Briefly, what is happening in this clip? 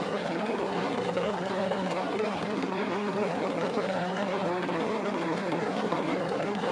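Steady drone of a single-engine propeller aircraft's engine and propeller in flight, heard from inside the cockpit, with rushing air noise over it.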